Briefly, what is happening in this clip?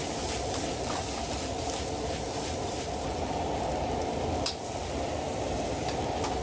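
Gas wok burner running at full flame with a steady rushing noise under a wok of sizzling stir-fry. A metal ladle stirs and scrapes in the wok and clinks against it sharply a few times.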